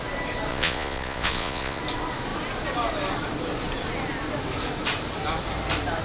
成功市場, Da’an Dist., Taipei City - Walking in the market
Walking in the market